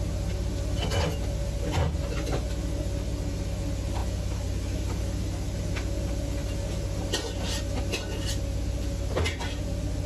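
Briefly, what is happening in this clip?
Steady low machine hum of a food truck's running kitchen equipment.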